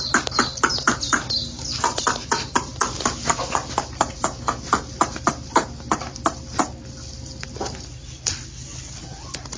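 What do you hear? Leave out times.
Hens pecking at feed on the coop floor.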